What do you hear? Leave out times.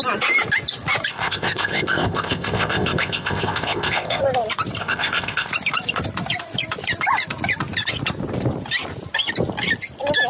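A scissor jack being cranked with its handle rod, giving a quick run of clicks as it lifts the car to get at a flat tyre.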